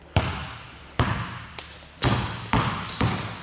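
A basketball being dribbled on a hardwood gym floor: five bounces at uneven spacing, each echoing in the hall.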